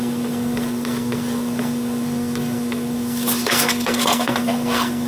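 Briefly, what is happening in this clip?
Metal palette knife scraping and tapping on a paper palette as acrylic paint is picked up.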